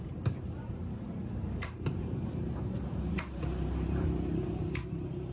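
Steel ladle and platters knocking and clinking now and then, sharp single strikes at uneven intervals, over a steady low background rumble.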